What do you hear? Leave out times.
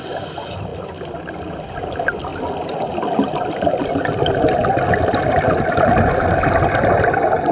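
Steady underwater rush of water.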